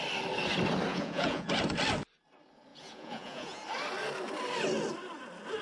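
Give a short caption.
Traxxas TRX-4 Ford Bronco RC crawler's electric motor and gears whining as it climbs through snow, the pitch rising and falling with the throttle.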